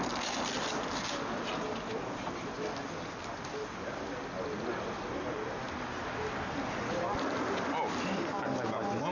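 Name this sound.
background voices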